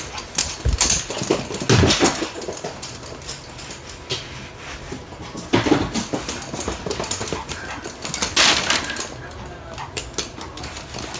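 Toy poodles running and scrabbling on a hard laminate floor: scattered light clicks and taps of claws and paws, with a few louder knocks, the loudest about three-quarters of the way through.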